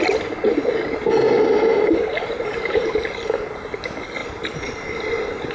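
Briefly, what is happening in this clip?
Underwater sound through a compact camera's waterproof housing: muffled water sloshing and gurgling.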